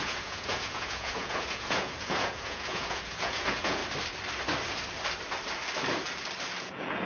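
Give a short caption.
Heavy rainstorm.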